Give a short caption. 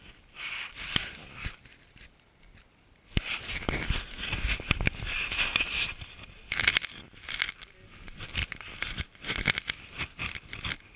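Footsteps crunching through deep fresh snow, mixed with a coat rustling and rubbing against the microphone.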